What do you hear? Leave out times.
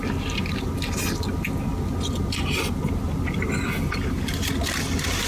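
A person biting into and chewing a pulled-pork barbecue sandwich with pickles.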